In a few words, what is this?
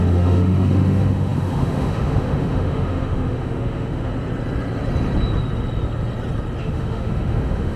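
vehicle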